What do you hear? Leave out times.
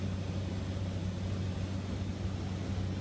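A small propeller airplane's engine and propeller running steadily in flight, heard loud from inside the cockpit.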